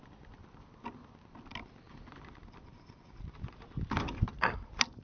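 Metal steering-wheel quick-release being fitted onto the wheel's hub by hand, creaking and clicking. A few faint clicks come first, then a run of louder metallic clicks and knocks in the last two seconds.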